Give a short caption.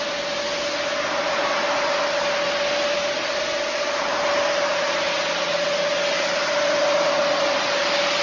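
Single-disc rotary floor machine running steadily while its brush scrubs a shampoo-foamed rug: a constant motor hum with one held tone over a broad hiss.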